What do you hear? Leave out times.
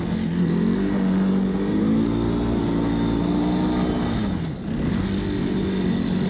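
Engine of a Yamaha YTM225 three-wheeler, an air-cooled four-stroke single, being ridden.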